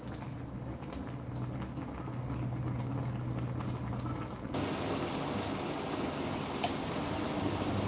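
A pan of chicken and pickled mustard green soup bubbling at a boil. The bubbling grows louder and crisper about four and a half seconds in.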